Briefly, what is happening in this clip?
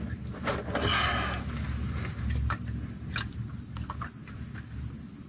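Scattered light clicks, knocks and rustles of a hand working around the oil-filter mount under a car, with oil dripping into a drain pan after the old filter has come off.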